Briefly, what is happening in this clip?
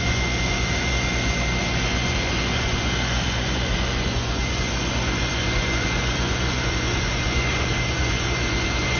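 A small electric motor running steadily, with a low hum, a thin high whine and an even rushing noise.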